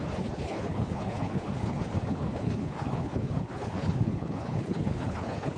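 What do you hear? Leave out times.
Heavy wind buffeting a microphone held out of the window of a moving steam-hauled train, over the steady running noise of the train, whose locomotive is the LNER K4 2-6-0.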